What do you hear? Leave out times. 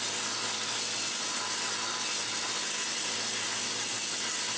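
Air-powered planishing hammer running continuously, its strokes on sheet steel coming so fast that they merge into one steady rattling buzz as the steel is stretched into shape.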